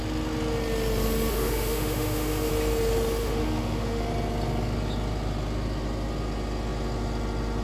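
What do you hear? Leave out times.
Atlas 140 W wheel excavator's diesel engine running steadily while the boom and bucket are worked hydraulically.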